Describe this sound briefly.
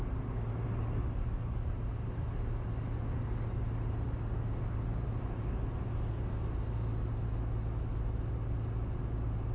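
Road noise inside a moving car at highway speed: a steady low drone of tyres and engine.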